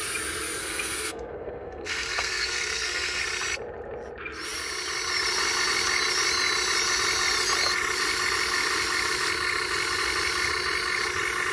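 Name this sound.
RC truck motor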